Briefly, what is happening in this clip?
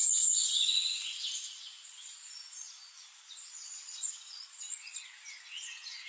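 Several birds calling, with high chirps, whistles and quick trills coming in bursts.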